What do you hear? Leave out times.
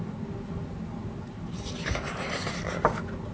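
A picture book's page being turned by hand.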